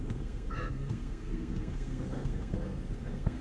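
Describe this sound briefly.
2008 Ford F-150's engine revving in the cab with the transmission in reverse while the truck won't back up on flat ground. The automatic transmission is not taking up drive in reverse, a fault a friend suspects is a stretched or worn band.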